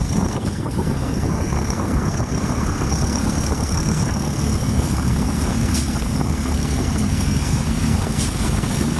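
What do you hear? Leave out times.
Engine of a moving road vehicle running steadily, heard on board with wind buffeting the microphone. A thin, steady high-pitched tone sits above it for much of the time.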